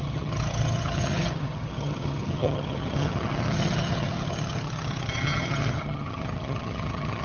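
Mahindra tractor's diesel engine running as the tractor drives through deep paddy-field mud, its note growing stronger and weaker a few times.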